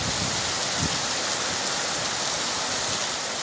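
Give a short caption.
Heavy rain falling steadily onto trees, shrubs and ground: an even, dense hiss of rain.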